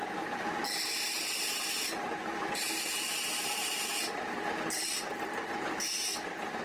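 Lathe-driven grinding wheel spinning with a steady motor hum while a steel turning chisel is pressed to the stone to sharpen it: a harsh grinding hiss comes and goes in several passes of a second or more, the last two only brief touches.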